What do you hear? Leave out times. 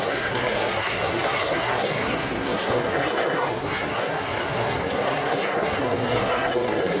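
Jet engines of the Frecce Tricolori's Aermacchi MB-339 aircraft flying a display manoeuvre: a loud, steady jet noise that swells slightly as they pass.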